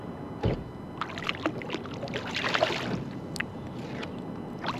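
Hooked smallmouth bass splashing at the water's surface beside a kayak, in a cluster of short splashy bursts strongest in the middle, with a low thump under a second in and another splash near the end, over a steady background hiss.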